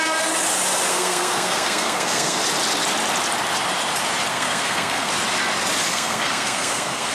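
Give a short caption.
KiwiRail DC class diesel-electric locomotive running under load as it hauls a container freight train, heard with steady road and wind noise from a pacing car.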